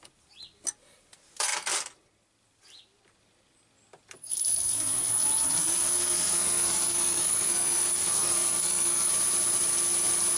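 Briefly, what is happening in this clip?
Several metallic clicks and knocks as a tool holder is handled and fitted on a Chinese mini lathe.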